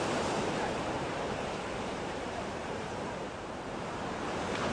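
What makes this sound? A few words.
ocean waves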